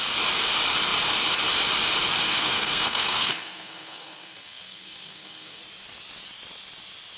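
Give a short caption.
Arc-air gouging: a carbon-electrode arc with a compressed-air jet blowing the molten weld out from around a roller's end plate, a loud steady hiss.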